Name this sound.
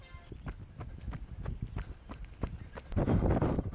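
footsteps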